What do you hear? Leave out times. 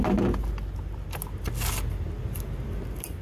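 Scattered metal clicks and light scrapes from handling a Ryobi chainsaw's chain and bar while the chain tension is being set.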